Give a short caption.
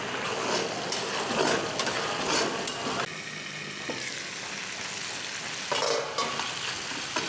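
Chicken pieces deep-frying in oil in a heavy iron karahi, a steady sizzle throughout. A metal utensil scrapes and clinks against the pan several times as the chicken is stirred while it browns.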